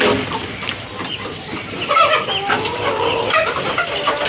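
Flock of chickens clucking and calling, with the loudest call in a brief outburst right at the start and scattered short clucks after.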